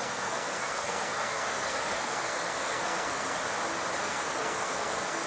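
Small waterfall on a mountain stream, white water tumbling over rocks with a steady rushing sound.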